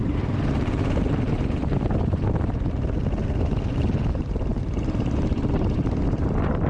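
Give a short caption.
Motorcycle engine running at road speed with steady wind noise on the microphone.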